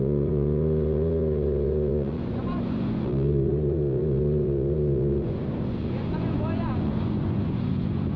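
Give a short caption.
A big-valve motorcycle engine pulling hard under full throttle.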